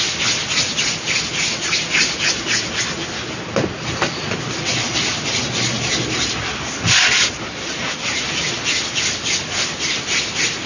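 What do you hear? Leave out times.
Hands working soft yeast dough pieces on a floured wooden board, with many faint soft taps and rubs.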